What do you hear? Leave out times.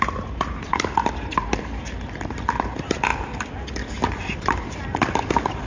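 Pickleball paddles striking a plastic ball during a rally: a long series of sharp pops, some loud and some faint, with voices in the background.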